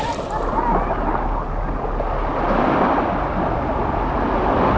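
Small waves lapping and washing on a sandy shore, with wind rumbling on the microphone; a short knock right at the start.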